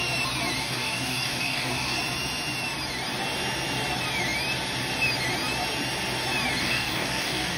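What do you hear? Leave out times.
Creality Ender 3 Pro 3D printer running a print.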